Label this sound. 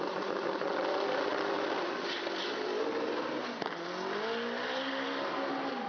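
car engine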